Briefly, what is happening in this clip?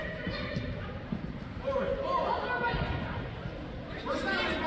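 Indistinct voices of players and spectators in a large indoor sports hall.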